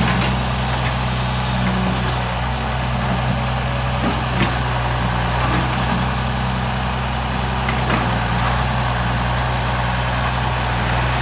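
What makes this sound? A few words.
excavator engine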